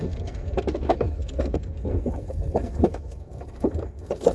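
Inside a car in a severe storm: a steady low rumble of wind buffeting the vehicle, with irregular sharp taps and knocks of rain and hail striking the roof and windshield.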